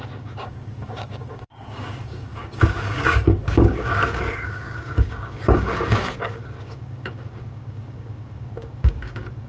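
Small screwdriver scraping and prying at the plastic case of a Siemens VDO BSM fuse box, with handling knocks. A busy stretch of scraping comes in the middle, with two sharp knocks about three and a half and five and a half seconds in.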